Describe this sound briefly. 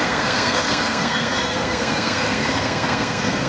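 BNSF freight train cars rolling past at steady speed: continuous wheel-on-rail noise with clickety-clack from the rail joints and a thin, high wheel squeal.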